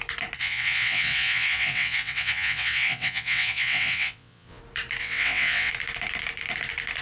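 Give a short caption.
Fast, continuous typing on a Geonworks Frog Mini mechanical keyboard with Geon Clear switches and full metal keycaps, with a small piece of foam added inside the case. The typing breaks off briefly a few times.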